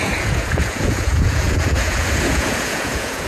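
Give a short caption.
Choppy lake waves washing onto a pebble shore, with wind buffeting the microphone.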